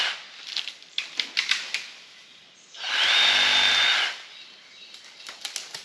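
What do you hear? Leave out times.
A handheld power saw cutting a tree branch in several bursts, with a whine in each run, and the branch crackling down through leaves between the cuts.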